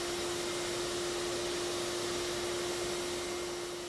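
Ash vacuum running steadily, sucking ash from a wood stove through a narrow angle tool: a steady motor whine over rushing air, easing slightly near the end.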